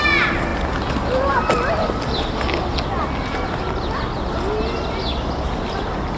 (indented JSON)
{
  "title": "yard, Lasnamae, evening",
  "date": "2011-04-20 18:15:00",
  "description": "yard, evening, kids",
  "latitude": "59.44",
  "longitude": "24.87",
  "altitude": "47",
  "timezone": "Europe/Tallinn"
}